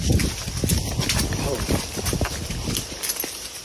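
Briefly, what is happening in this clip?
Horses walking on a grassy dirt trail: soft, uneven hoof footfalls.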